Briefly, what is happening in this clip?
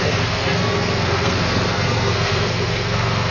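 Small boat's motor running steadily, a low even hum, with the hiss of water moving past the hull.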